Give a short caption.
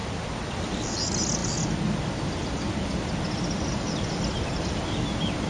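Corn bunting singing: a few short, high phrases.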